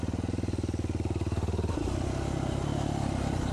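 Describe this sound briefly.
Yamaha Raptor 700R quad's single-cylinder four-stroke engine running under load, its revs rising and falling on the hill climb.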